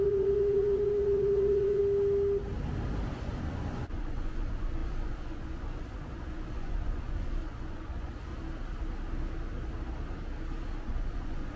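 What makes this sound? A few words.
ship horn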